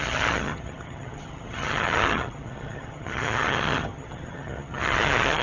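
Four short puffs of blown air across wet acrylic paint on a canvas, each under a second and about a second and a half apart, pushing the poured paint outward from the middle.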